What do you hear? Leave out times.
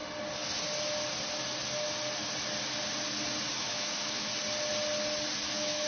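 CNC router cutting grooves in pink foam insulation board.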